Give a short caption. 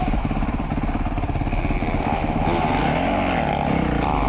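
Motocross bike engines running hard, their pitch rising and falling as they rev.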